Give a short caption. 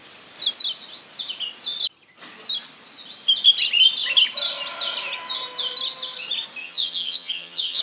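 Lombok yellow white-eye (kecial kuning) giving high, sharp, falling 'ciak' chirps in short bursts.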